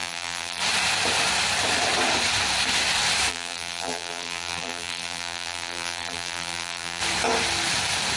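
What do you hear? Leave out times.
Onion-tomato masala with green peas sizzling as it fries in oil in a kadhai, with a slotted metal spatula stirring and scraping against the pan now and then. The masala is well fried, with the oil separating from it.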